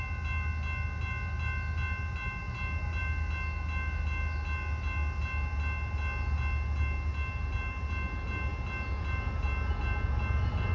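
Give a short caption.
A railroad grade-crossing warning bell rings steadily over the low rumble of an approaching train, and the rumble grows slowly louder.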